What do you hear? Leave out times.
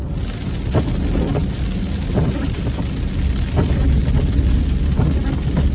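Rain on a moving car, heard from inside the cabin: scattered sharp taps of drops hitting the windshield and roof over a steady low rumble of road and engine noise.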